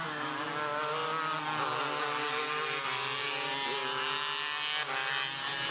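Racing karts' two-stroke engines running at high revs as the karts pass, several engine notes overlapping, their pitch rising and falling as they go through the corners.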